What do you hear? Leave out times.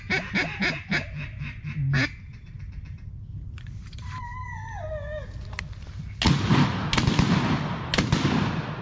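Mallard duck calls blown in several loud strings of rapid quacks.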